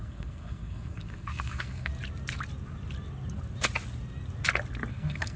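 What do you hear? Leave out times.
Wet mud and shallow muddy water being worked by hand and foot.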